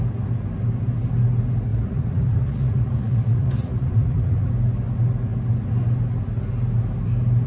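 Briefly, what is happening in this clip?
Steady low hum of commercial kitchen machinery.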